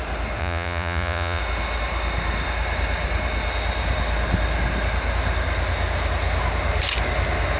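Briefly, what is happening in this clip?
Class 57 diesel locomotives hauling a rail head treatment train past: the low rumble of the lead locomotive's two-stroke V12 engine grows louder as it approaches.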